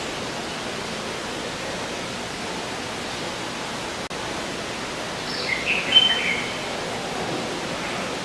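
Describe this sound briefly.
Birds giving short, sharp calls now and then, about five in all.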